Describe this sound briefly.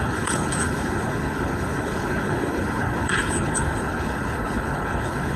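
Cornhole bean bags landing on the boards.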